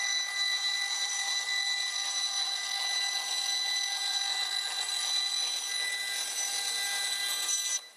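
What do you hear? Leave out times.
Vertical-blade bandsaw with 20-inch wheels and a 1-inch blade ripping a structural insulated panel of composite wood skins and urethane foam: a steady, loud whine of several tones over a rasping noise.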